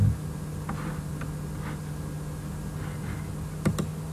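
Computer mouse clicks: a few faint ticks, then a sharp double click about four seconds in, over a steady low electrical hum. A dull bump sounds right at the start.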